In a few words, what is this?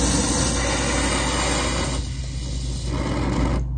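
brazing torch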